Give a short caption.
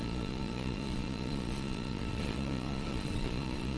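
Alexander Dennis Enviro200 single-deck bus heard from inside the cabin: engine and drivetrain running with a steady whine.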